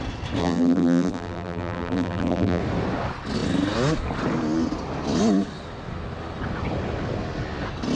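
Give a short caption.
Yamaha YZ125 two-stroke single-cylinder engine being ridden hard on a dirt track, its revs rising and falling in repeated bursts.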